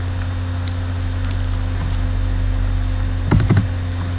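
Typing on a computer keyboard: a few faint keystrokes, then a quick cluster of louder key presses about three and a half seconds in, over a steady low electrical hum.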